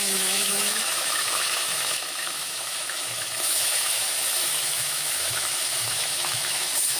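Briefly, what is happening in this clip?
Small fish dropped into hot oil in a steel kadhai and deep-frying: a loud sizzle that starts suddenly and slowly dies down, with a few sharp knocks along the way.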